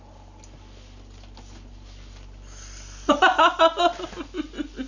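A few faint clicks in a quiet room, then about three seconds in a sharp breath and a burst of laughter: short pitched 'ha-ha' pulses, about six a second.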